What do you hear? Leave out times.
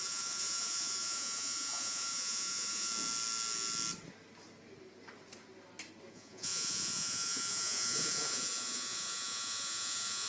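Coil tattoo machine buzzing steadily as it tattoos skin.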